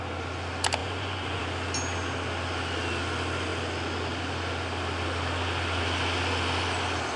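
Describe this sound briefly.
John Deere 7530 tractor running steadily as it pulls a five-furrow plough through the soil, with birds calling in the background.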